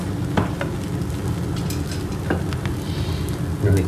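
Omelette frying in a pan, a faint steady sizzle with a few light clicks.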